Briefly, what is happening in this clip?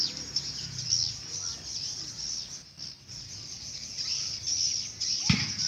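Swiftlet calls: a dense, continuous high twittering chatter with scattered chirps.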